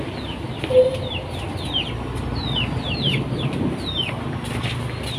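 Birds chirping: many quick high chirps, each falling steeply in pitch, several a second, with one short lower call about half a second in, over a low steady hum.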